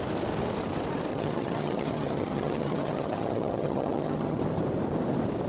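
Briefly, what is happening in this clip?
Motorboat under way at speed: a steady, unbroken drone of the engine mixed with water rushing past the hull.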